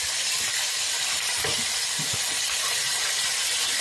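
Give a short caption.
Shark meat frying in oil in a pan.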